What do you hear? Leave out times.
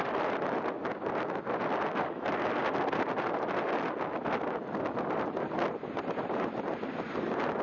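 Wind blowing on the microphone: a steady rushing noise that swells and drops in gusts.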